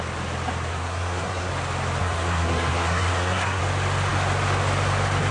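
Creek water rushing, with a vehicle engine idling steadily underneath as a low hum, and a few sharp knocks near the start.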